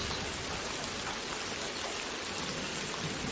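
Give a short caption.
Steady heavy rain.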